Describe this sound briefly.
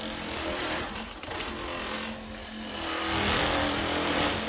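Cheap Harbor Freight electric buffer running steadily, its pad rubbing buffing compound over a riding mower's painted hood. The motor hum stays even while the rubbing swells and fades as the pad is worked back and forth.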